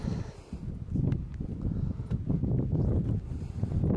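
Wind buffeting the microphone: an irregular, gusty low rumble with a few sharp clicks.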